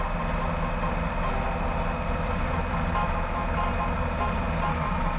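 Motorcycle cruising at steady highway speed: the engine runs evenly under wind noise on the fairing-mounted camera.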